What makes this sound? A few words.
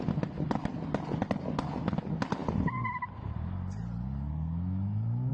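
car exhaust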